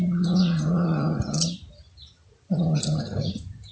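A cat growling twice: a low, steady, slightly wavering growl lasting nearly two seconds, then a shorter one about a second later.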